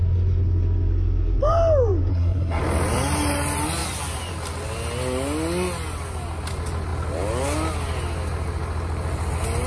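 A heavy machine's engine droning steadily inside its cab, then, after a cut, a chainsaw revving up and down again and again over a low engine hum.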